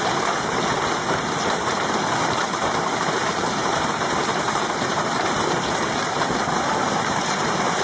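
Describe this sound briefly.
Heavy hail falling: a dense, steady noise of hailstones striking the ground and a parked car.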